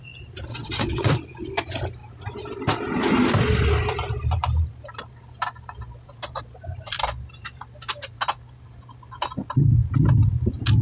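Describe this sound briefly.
Hands moving an amplifier's circuit board and wiring inside its metal chassis: scattered clicks and light rattles.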